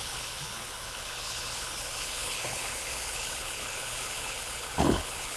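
Sauced chicken drumsticks sizzling on the grate of a Big Green Egg over lump charcoal: a steady hiss as the sauce goes on. A brief, louder sound about four and a half seconds in.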